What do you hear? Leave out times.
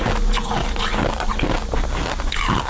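Crushed ice being bitten and chewed close to a clip-on microphone.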